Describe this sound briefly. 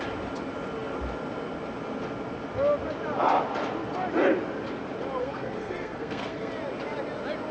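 Distant, unintelligible voices of a football team at practice, calling and talking.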